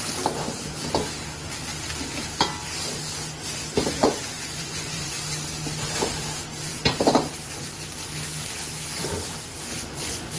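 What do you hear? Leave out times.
Fried rice cooking in a wok: a metal ladle repeatedly knocks and scrapes against the wok while rice and egg sizzle.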